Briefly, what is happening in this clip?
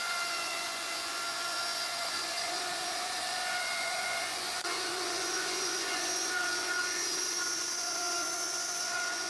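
A power saw running and cutting wood. Its motor whine sags in pitch under the cut and recovers, again and again.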